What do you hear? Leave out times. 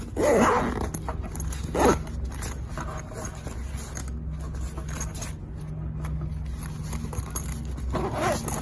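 Handling noises from a small padded nylon camera case.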